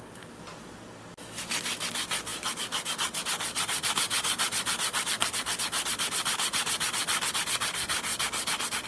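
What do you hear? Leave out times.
Canvas cloth rubbed quickly back and forth along the edge of a piece of vegetable-tanned leather, burnishing the edge, in three bouts with short pauses between them.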